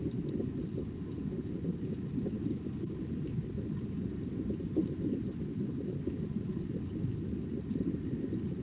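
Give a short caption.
Steady, muffled low rumble of underwater ambience, a dull wash with no distinct events.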